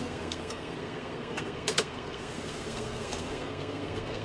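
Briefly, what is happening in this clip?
John Deere tractor engine running steadily while its front loader works muck.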